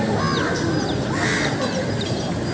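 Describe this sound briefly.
Birds calling: a few longer calls among many quick chirps, over a steady background din.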